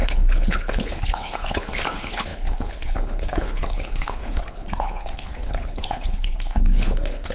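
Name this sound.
dog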